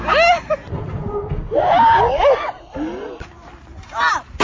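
Excited human voices shrieking and laughing in short outbursts without clear words, with a sharp knock near the end.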